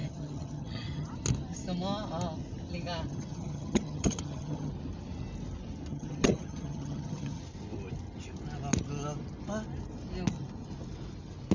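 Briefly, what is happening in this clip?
Road and engine noise heard inside a moving vehicle: a steady low rumble, broken by several sharp knocks or rattles.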